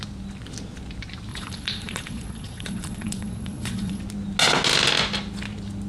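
Clear slime full of red plastic gems being stretched and squished by hand: scattered small clicks and crackles, then a louder burst of crackling and clicking lasting under a second, about three-quarters of the way through.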